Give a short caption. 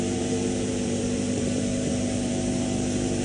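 Steady electrical mains hum with a stack of even overtones, over a faint hiss.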